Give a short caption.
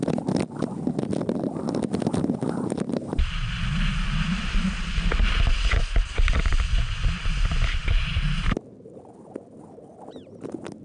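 Snowboard sliding and scraping over snow, with wind rumbling on the action-camera microphone.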